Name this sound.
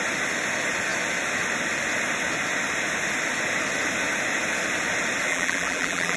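firework fountain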